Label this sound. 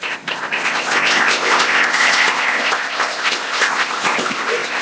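applause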